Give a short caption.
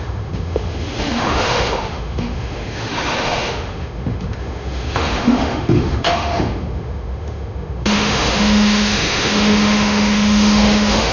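A squeegee is pushed in strokes across a wet carpet, scraping the soapy water along.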